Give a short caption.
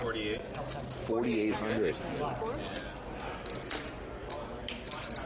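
Poker chips clicking and clattering over and over as players shuffle and handle their stacks at the table, with low voices in the background.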